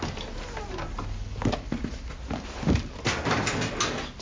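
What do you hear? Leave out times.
Rummaging through cupboards and shelves: a string of knocks and bumps from things being handled and shifted.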